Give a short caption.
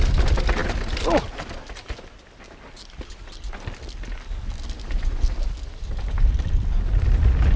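Wind buffeting a helmet-mounted camera during a fast mountain-bike descent on a dirt trail, with scattered knocks and rattles from the bike over bumps.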